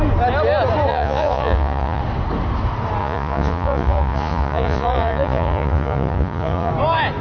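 Footballers on the pitch shouting short calls to one another during open play, three brief bursts of shouting over a steady low background rumble.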